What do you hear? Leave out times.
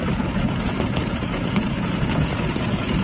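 Steady rain on a car's windows and roof, heard from inside the car.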